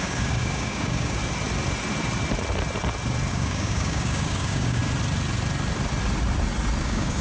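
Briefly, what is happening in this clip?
Coast Guard MH-65 Dolphin helicopter in flight, heard from inside the cabin: a steady rotor and turbine din with a low rumble and a thin high turbine whine over it.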